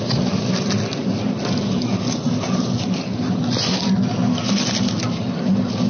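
Rustling and a few short crackly snaps as spring onion stalks are handled and picked by hand, over a steady low background hum.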